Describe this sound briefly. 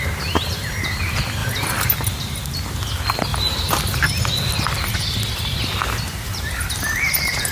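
Birds chirping faintly with many short calls throughout, over a low outdoor rumble, with a few scattered soft clicks.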